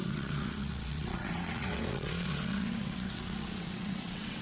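A motor vehicle's engine running close by, steady and low throughout, with a louder rush about one and a half seconds in.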